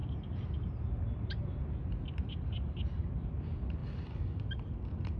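Cats chewing dry kibble: a run of small, quick crunching clicks, several a second at first and then scattered, over a steady low rumble.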